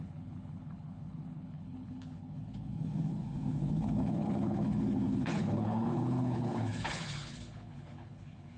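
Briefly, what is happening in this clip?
Ram pickup truck's engine running steadily.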